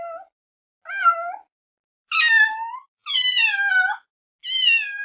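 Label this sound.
cat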